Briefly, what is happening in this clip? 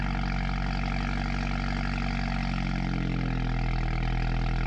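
Cold start of a 2016 Mini John Cooper Works (F56) turbocharged four-cylinder through its JCW Pro exhaust with the valves open.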